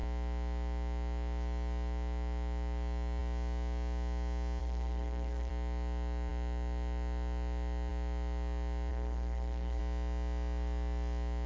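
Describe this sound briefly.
Steady low electrical hum with a buzz of many overtones above it, and no other sound.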